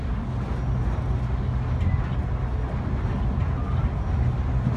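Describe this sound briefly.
Otis Hovair air-cushion people mover running steadily along its guideway, heard from inside the car: a steady low hum with an even rushing noise over it.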